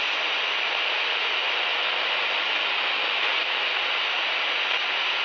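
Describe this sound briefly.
Grundig Yacht Boy 215 portable multiband radio giving out a steady hiss of static, tuned off-station between broadcasts.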